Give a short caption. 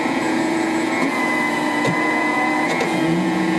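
Steady mechanical whine and hum of the Sumitomo SC1000-2 crawler crane's machinery heard inside the operator's cab.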